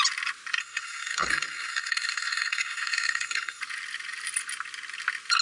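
Metal squeaking and scraping with many small clicks as long screws are backed out of a chrome shower valve trim plate with a Phillips screwdriver and the plate is worked loose. There are sharper squeaks about half a second in and again near the end.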